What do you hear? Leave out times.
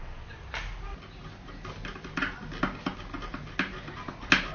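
Screwdriver driving the small screw of a metal turn-button catch on a wooden cabinet door, a run of faint, irregular metal clicks and ticks.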